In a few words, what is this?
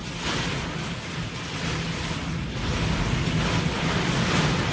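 wind and rain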